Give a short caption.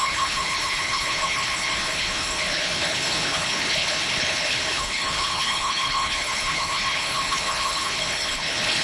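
Sawmill band saw running steadily while its blade rips through a wooden plank.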